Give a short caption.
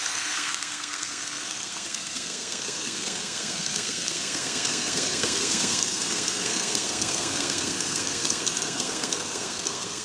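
N-gauge model electric trains running on canted model track: a steady rattling hiss of the small wheels on the rails, rising and falling as the cars pass close by.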